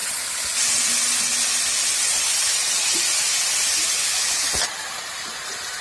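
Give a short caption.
Raw chicken pieces sizzling in hot oil with onions in a metal wok.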